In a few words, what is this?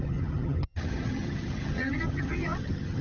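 wind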